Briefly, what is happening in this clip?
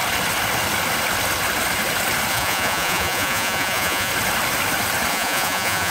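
Two small waterfalls in a mountain stream pouring over rocks into a pool: a steady splashing of falling water, mostly high in pitch with little low rumble.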